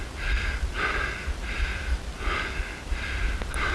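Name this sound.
breathing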